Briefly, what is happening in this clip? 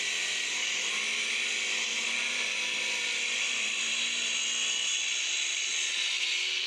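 Large two-handed angle grinder running steadily, its cutting disc grinding through a white stone slab. The grinding is loud and high-pitched, and the motor's tone wavers slightly under load.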